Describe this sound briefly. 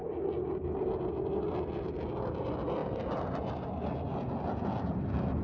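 A Blue Angels F/A-18 fighter jet making a low pass.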